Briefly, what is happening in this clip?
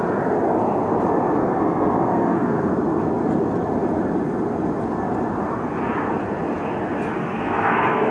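F/A-18 Hornet's twin General Electric F404 turbofan engines heard in flight.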